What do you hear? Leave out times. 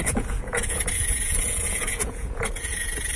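An ice rower's runners scraping and hissing over clear, thin lake ice.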